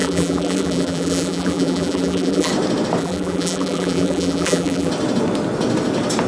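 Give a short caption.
A utensil stirring a thick flour-and-water batter in a bowl, knocking against the bowl in about six scattered light clicks over a steady low background hum.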